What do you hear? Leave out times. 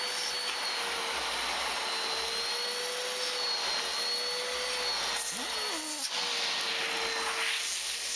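Hoover Platinum Collection cyclonic bagless upright vacuum cleaner running steadily, a constant rush of air with a high motor whine.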